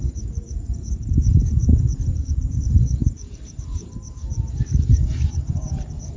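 Insects trilling steadily in a rapid, even pulse, over a low, gusty rumble of wind on the microphone.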